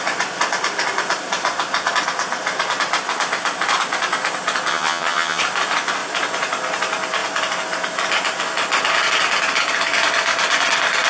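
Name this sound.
scissors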